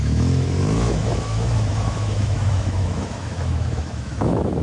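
Motorcycle engine running as the bike is ridden along a street, its pitch rising in the first second as it speeds up. A brief burst of noise comes near the end.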